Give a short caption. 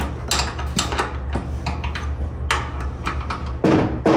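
Ratchet wrench clicking and knocking against metal as a bolt is worked at a motorcycle's rear axle and brake. The clicks come irregularly.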